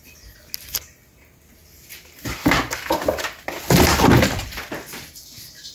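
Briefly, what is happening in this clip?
A playing cat scuffling and rustling on foam floor mats and against a cardboard box.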